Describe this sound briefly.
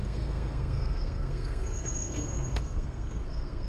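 Road traffic: a motor vehicle's engine running close by.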